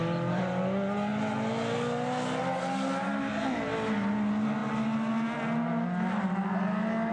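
Several saloon race cars running at full throttle, more than one engine heard at once, each note climbing through the revs and dropping back at gear changes, around the middle and again later.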